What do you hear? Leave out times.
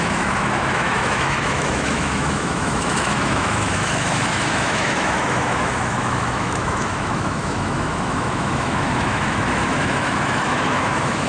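Busy highway traffic passing close by: motorcycle and scooter engines, cars and pickup trucks, with steady tyre noise on the road.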